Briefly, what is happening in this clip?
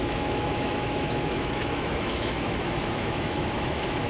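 Clear plastic bag crinkling in a few short bursts as a new hydraulic filter is pulled out of it, over a steady low background rumble.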